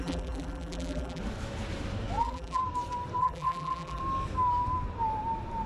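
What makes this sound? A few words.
whistling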